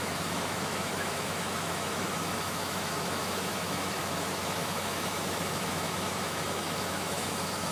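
Fire trucks' engines running steadily, driving pumps and aerial ladders: a constant mechanical noise with a faint steady whine.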